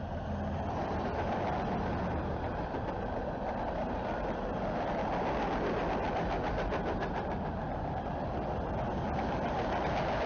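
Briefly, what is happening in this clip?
Norfolk Southern freight train's cars rolling past on the track.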